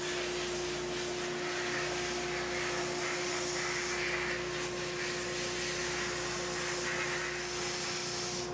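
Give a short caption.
A flexible-shaft rotary tool grinding and polishing a cast bronze wolf skull.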